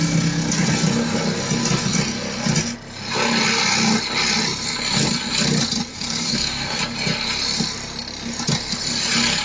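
A bowl gouge cutting a spinning wooden bowl blank on a wood lathe: a continuous scraping hiss of shavings coming off, over the lathe's steady low hum, with scattered short knocks. The cut eases off briefly about two and a half seconds in.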